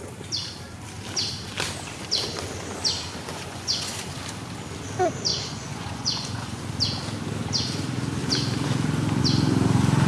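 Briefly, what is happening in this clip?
Forest ambience.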